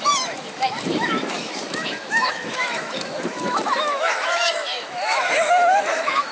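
Crowd of onlookers chattering, with dogs barking among them.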